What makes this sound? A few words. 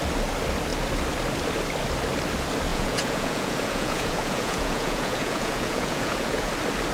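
rushing noise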